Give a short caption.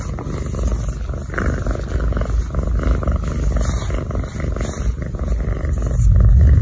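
Domestic kitten purring steadily while its head is stroked.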